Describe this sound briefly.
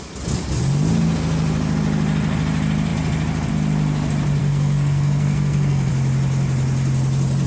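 Starter cranking the air-cooled flat-four engine of a 356 Speedster replica.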